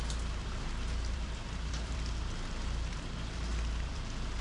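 Loud, steady low rumble with an even hiss above it and a few faint ticks, aboard a catamaran in strong wind and rain.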